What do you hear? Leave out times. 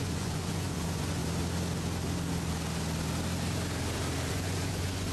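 Tow boat's engine running steadily at speed under a rush of wind and water.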